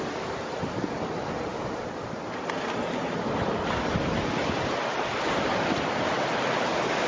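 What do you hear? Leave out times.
Sea surf washing and breaking right around a microphone held just above the water, a continuous rush that swells and eases with the waves.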